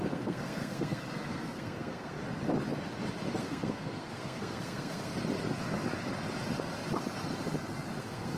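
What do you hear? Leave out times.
Double-stack container well cars of a long freight train rolling past: the steady noise of steel wheels on rail, with a few sharp clacks now and then.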